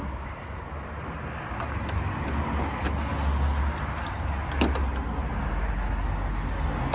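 Slide-hammer dent puller on a glue tab stuck to a car door panel: a few light clicks as it is handled, a smaller knock about four and a half seconds in, then one sharp, loud clack near the end as the hammer strikes and pops the glue tab off the panel.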